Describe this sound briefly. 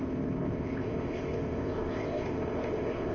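Nagoya Municipal Subway 2000 series train running through the tunnel, heard from inside the car: a steady rumble that grows gradually louder.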